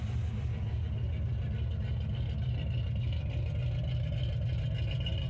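Cammed Chevy Vortec engine idling steadily on a freshly installed, out-of-the-box Summit Racing Max Performance carburetor during its first run, a continuous even low rumble.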